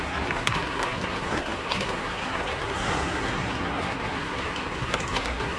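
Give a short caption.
Heavy rain falling steadily as a constant hiss, with a few small clicks on top.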